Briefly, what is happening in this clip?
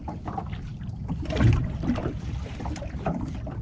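Small boat on the water: water lapping and slapping against the hull, with many irregular clicks and knocks of gear being handled and a low steady rumble underneath. A few louder knocks come late on.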